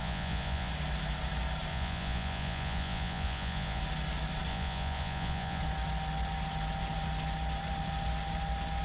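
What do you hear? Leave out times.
Caterham Seven's 2.3-litre four-cylinder Ford Duratec engine running hard at racing speed.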